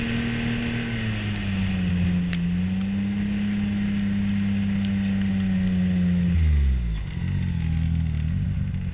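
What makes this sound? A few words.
snowmobile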